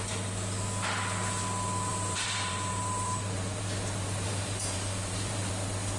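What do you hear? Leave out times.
Vittoria 1600 automatic turret winding machine working through its cycle.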